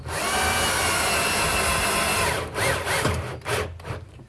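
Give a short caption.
Cordless drill-driver driving a screw home through a wooden tabletop clip.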